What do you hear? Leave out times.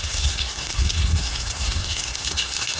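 Water gushing and dripping, with many small crackling drips and an irregular low rumble underneath.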